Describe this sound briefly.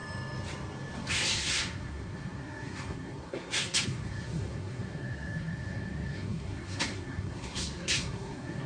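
Inline ducted exhaust fan running with a steady low hum and a faint high steady tone.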